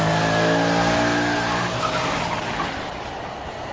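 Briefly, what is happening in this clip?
Car burnout.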